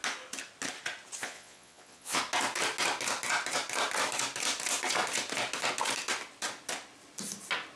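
A tarot deck being shuffled by hand: a few scattered card clicks, then a dense run of rapid clicking lasting about four seconds before it stops near the end.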